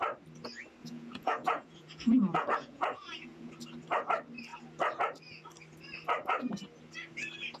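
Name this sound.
dog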